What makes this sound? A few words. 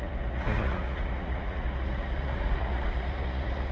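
wind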